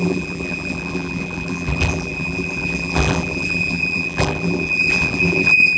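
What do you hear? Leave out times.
Empty livestock train of flat wagons with aluminium cattle containers rolling past.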